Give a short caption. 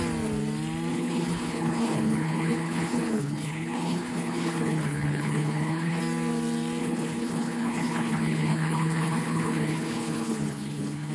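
Husqvarna 545RX brushcutter's two-stroke engine running at high revs while cutting grass and weeds, its pitch dipping briefly a few times.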